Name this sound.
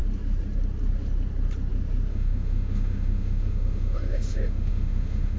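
engine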